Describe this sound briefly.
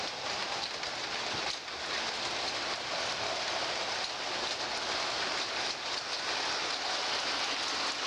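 O scale two-rail model trains running on the layout track: a steady, dense clatter of metal wheels rolling over the rails.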